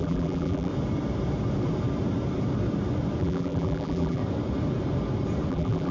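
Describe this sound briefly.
Steady cabin drone of an Embraer 175 regional jet in cruise: a deep, even rush of engine and airflow noise with no distinct tones.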